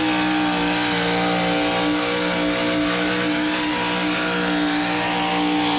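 Diesel pulling tractor running wide open under load, its engine held at high revs in one steady loud tone that sags slowly in pitch as it drags the weight-transfer sled.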